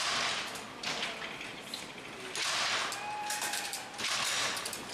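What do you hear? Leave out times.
Babbage Difference Engine No. 2, a hand-cranked mechanical calculator, being cranked.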